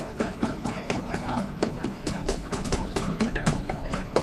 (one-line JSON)
{"title": "maybachufer, competing sounds - hare krishna vs. latino", "description": "Tue May 14th 2008, market day, no speakers corner today, but competing sounds, the krishna disciple obviously disliked a inspired latino couple, playing guitar and percussion at the nice terrace, so he turned up the volume of his amplifier. hare krishna.", "latitude": "52.49", "longitude": "13.43", "altitude": "38", "timezone": "GMT+1"}